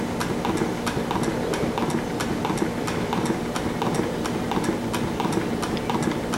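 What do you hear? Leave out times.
Homemade tin-can Stirling engine running, giving a rapid, even ticking.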